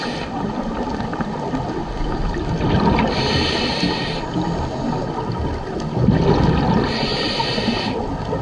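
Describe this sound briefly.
Scuba diver breathing through a regulator, heard underwater.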